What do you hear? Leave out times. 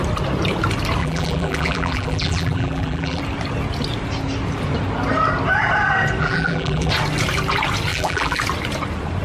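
Water splashing and sloshing as a whole plucked chicken is washed by hand in a metal basin.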